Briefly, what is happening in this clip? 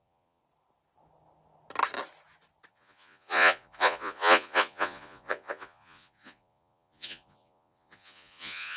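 Rubber squeaks from fingers squeezing and rubbing a liquid-filled latex balloon, coming in several clusters of short squeaks.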